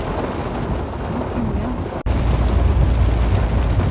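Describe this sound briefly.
Steady road and engine noise inside a car's cabin on a wet road, with rain on the windshield.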